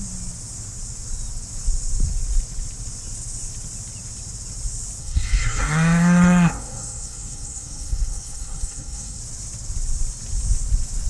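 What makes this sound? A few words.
cow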